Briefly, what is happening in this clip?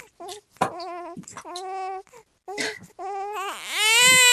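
Newborn baby crying.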